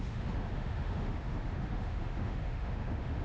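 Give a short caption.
Steady wind noise buffeting the microphone of a handlebar-mounted camera on a road bike moving at about 35 km/h, a loud, even rumble heaviest in the low end.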